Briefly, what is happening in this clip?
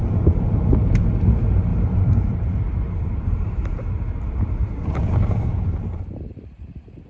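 Steady low rumble of a car driving on the road.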